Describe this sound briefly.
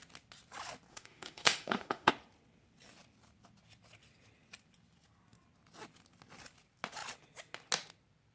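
Nylon NATO watch straps being pulled out through the steel spring bars of a watch case.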